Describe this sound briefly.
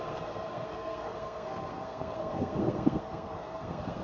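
Tractor engine running steadily under load while pulling a subsoiler, with a held whine that slowly fades.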